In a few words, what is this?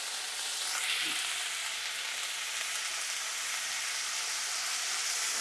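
frying food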